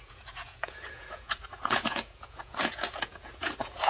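Snap latches of a hard plastic knife case being unclipped: sharp plastic clicks in three quick groups about a second apart, starting about two seconds in.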